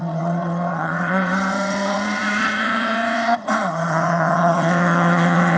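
A Ford Fiesta rally car's engine at full throttle, getting louder as the car approaches. The engine note breaks briefly about three seconds in, then comes back stronger as the car draws close.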